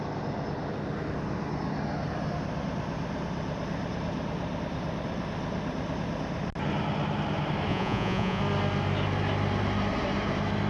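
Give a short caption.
Combine harvester engine running steadily at close range, a continuous low hum.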